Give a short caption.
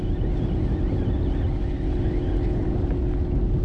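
Fishing boat's engine running with a steady hum throughout.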